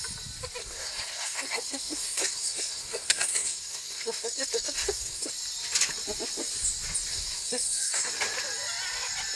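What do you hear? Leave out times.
Rooster and hen clucking in short runs while pecking feed, with sharp taps of beaks on the feed tub scattered throughout, over a steady high hiss.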